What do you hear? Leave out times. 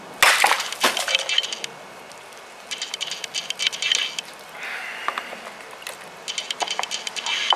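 A heavy bowie knife made from a truck leaf spring chops through a full drinks carton and strikes a wooden table.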